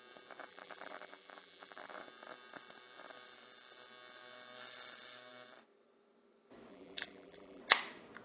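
Electric welding arc buzzing steadily with a hiss as weld is built up on an engine connecting rod, cutting off abruptly about five and a half seconds in. A few light clicks and one sharp knock follow near the end as the welded rod is handled.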